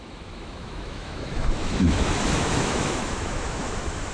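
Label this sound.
surf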